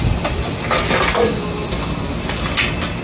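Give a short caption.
Lit charcoal briquettes being poured from a metal chimney starter: a few clicks.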